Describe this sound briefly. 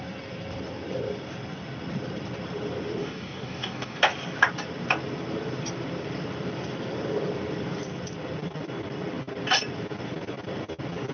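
A steady low rumble.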